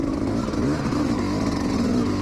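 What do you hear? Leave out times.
Yamaha YZ250X two-stroke single-cylinder dirt bike engine with an FMF full exhaust system, running continuously under way as the bike is ridden, its pitch rising and falling as the throttle is rolled on and off.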